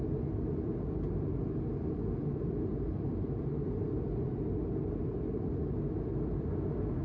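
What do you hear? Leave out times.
Steady low drone inside the cabin of an Airbus A220-300, from its Pratt & Whitney geared turbofan engines and the airflow around the fuselage. It holds an even level throughout.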